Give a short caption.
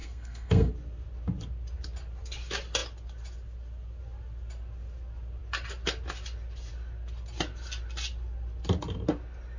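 Seasoning bottles being shaken, tapped and handled over a bowl of raw chicken: irregular light clicks and knocks.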